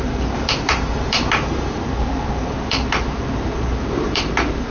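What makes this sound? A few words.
button clicks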